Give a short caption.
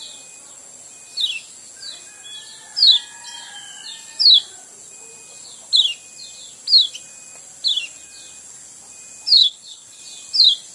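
Kecial kuning, a yellow white-eye, calling.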